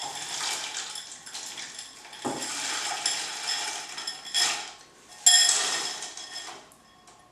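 Frozen mixed vegetables tipped from a glass bowl into a stainless steel saucepan, clattering into the pan for several seconds. Several sharp knocks come in the middle. The loudest comes a little before five and a half seconds in.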